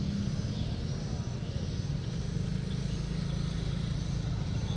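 A small engine running steadily: a low drone over a constant hiss, its pitch dropping slightly about one and a half seconds in.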